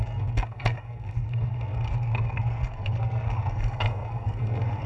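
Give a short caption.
Bicycle ride heard from a handlebar-mounted GoPro Hero 4: wind buffeting the camera and tyres rolling on pavement make a steady, loud low rumble.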